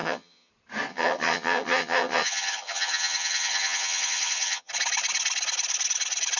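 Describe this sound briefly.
Japanese pull saw cutting a board of torrefied (roasted) wood by hand in quick, even strokes.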